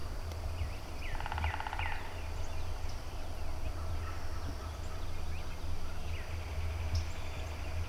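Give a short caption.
Osceola wild turkey gobbling.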